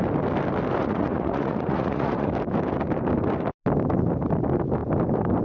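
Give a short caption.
Wind buffeting the microphone, a steady rushing noise.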